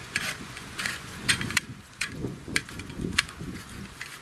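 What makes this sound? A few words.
folding table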